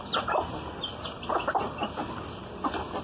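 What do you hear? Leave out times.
Chickens clucking: an irregular run of many short clucks, with higher short chirps among them.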